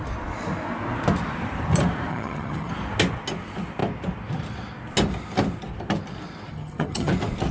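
Ford F-150 spare-tire cable winch being cranked down with the jack rod, giving irregular sharp clicks and clunks as the spare tire lowers on its steel cable.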